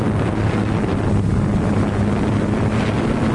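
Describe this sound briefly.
Hexacopter's electric motors and propellers running steadily while hovering, heard close up from on board, with a steady hum whose pitch wavers slightly and wind noise on the microphone.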